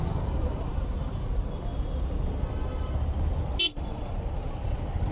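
Congested road traffic heard from a motorcycle: a steady low rumble of engines, with a short horn toot a little under four seconds in.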